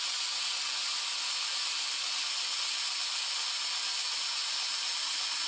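Cordless drill running steadily at one constant speed, turning a tiny drill bit through a guide as it bores a small pilot hole into a wooden rifle stock. The whir is even throughout, with a constant low hum under it.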